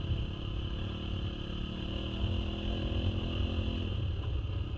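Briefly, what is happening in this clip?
Enduro dirt bike engine running under load as it climbs a rough, rocky trail.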